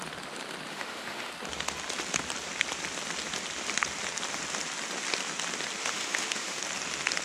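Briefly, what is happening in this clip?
Steady rain falling through the woods, with sharp ticks of drops striking close to the microphone.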